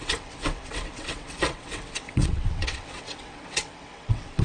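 Light clicks and scrapes of parts being handled while a Macintosh Classic is taken apart, with a dull thump about two and a half seconds in and a couple of knocks near the end.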